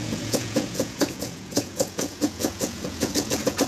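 Knife chopping cabbage on a steel plate: quick, even chops, about four a second, each with a light knock as the blade meets the metal. A low steady hum sits underneath.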